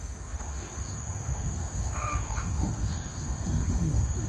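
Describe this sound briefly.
Insects trilling faintly in one steady high-pitched drone, typical of crickets; otherwise near-quiet room tone.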